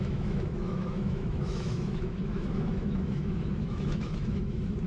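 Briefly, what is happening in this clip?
Riding noise of a mountain bike at speed on a dirt forest road: a steady rumble of tyres on the ground and wind on the action camera's microphone, with a few short rattles and clicks.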